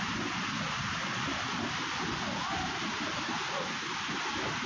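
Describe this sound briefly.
Fast-flowing floodwater rushing steadily, a dense, even roar of water.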